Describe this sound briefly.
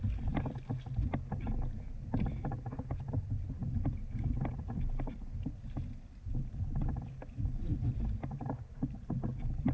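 Wind rumbling on the microphone and water moving around a fishing kayak at sea, with scattered short clicks and knocks from handling gear on the boat.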